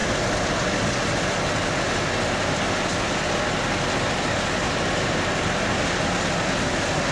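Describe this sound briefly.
Jenz AZ660 wood grinder running under load on its Mercedes 625 hp V8 diesel, mixed with the diesel of a Hitachi Zaxis 170W wheeled excavator feeding it green waste. The noise is loud and steady throughout.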